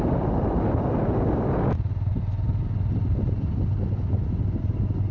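Road vehicle driving, with a low steady engine drone and wind rushing over the microphone. The rushing cuts off abruptly about two seconds in, leaving only the drone, and comes back just before the end.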